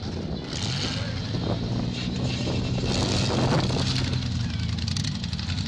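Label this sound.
demolition derby cars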